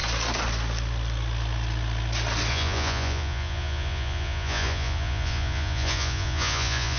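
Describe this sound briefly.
Kubota KX057-5 mini excavator's diesel engine running with a steady drone, with several bursts of crunching and cracking as its bucket and thumb tear into the old minibus body.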